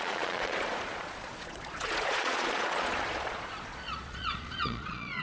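Two swells of rushing noise, one at the start and one about two and a half seconds in. Then, in the last two seconds, a run of short chirping bird calls with a single low thump among them.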